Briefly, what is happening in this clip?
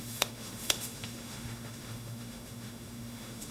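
The rough side of a nail buffer rubbed along a hair shear's steel blade to smooth a rough spot, giving faint scraping and handling noise with a few sharp ticks, over a steady low hum.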